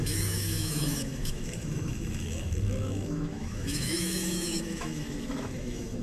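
Jeweler's handheld rotary tool whirring at high speed in two short bursts of about a second each, the second about three and a half seconds after the first.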